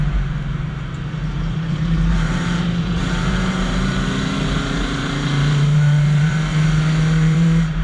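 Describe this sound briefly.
BMW 318i race car's four-cylinder engine heard from inside the cabin, running hard at speed. Its pitch climbs and drops back several times.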